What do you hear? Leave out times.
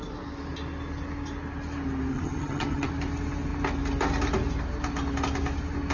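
Heavy wrecker's diesel engine running steadily, with a held mechanical hum throughout.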